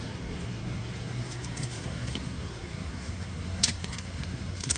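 Raccoons eating: a few sharp crunches and clicks of food being chewed and picked at, the loudest near the end, over a steady low hum.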